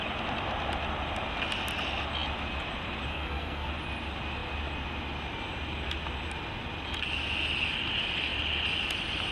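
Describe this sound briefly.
Outdoor city ambience: a steady wash of distant traffic noise.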